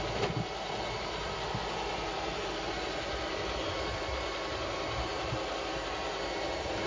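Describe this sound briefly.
SilverCrest SSR 3000 A1 robot vacuum cleaner starting up in automatic mode and running steadily: the whir of its suction fan and brushes, with occasional brief knocks.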